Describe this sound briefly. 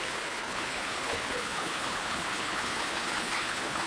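Water from a fountain's jets splashing into its basin.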